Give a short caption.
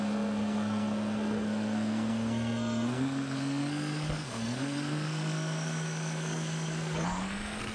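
Diesel Dodge Ram drag truck's engine revving hard with a rising turbocharger whistle during its burnout.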